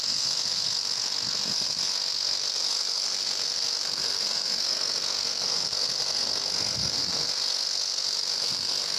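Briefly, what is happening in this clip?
Steady, high-pitched chorus of insects in the forest, with a faint repeating pulse above it that comes and goes. Under it runs a weaker, even rush of falling water from the waterfall.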